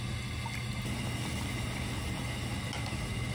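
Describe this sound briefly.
Pot of beef and radish soup boiling on a gas burner: a steady low hum under faint bubbling and small ticks.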